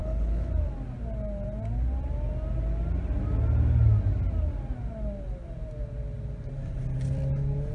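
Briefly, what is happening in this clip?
A Toyota's power steering pump whining over the idling engine as the steering wheel is turned, the whine rising and falling in pitch with the wheel's movement. The pump is still very noisy despite a Lucas power steering repair additive, which has not worked.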